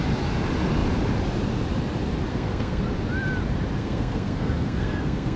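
Steady rush of wind buffeting the microphone, mixed with water pouring through a dam's spillway gates. Two faint short chirps sound about halfway through and near the end.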